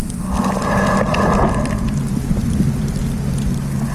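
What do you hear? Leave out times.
Muffled underwater sound from a camera held below the surface: a continuous low rumble of moving water.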